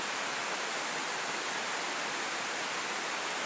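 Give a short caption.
Water rushing steadily down a wide, stepped cascade of rock ledges into a pool below: a loud, even waterfall roar with no breaks or changes.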